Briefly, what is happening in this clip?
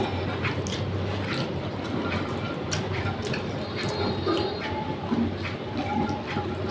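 Close-miked wet chewing and mouth clicks of a person eating by hand, faint.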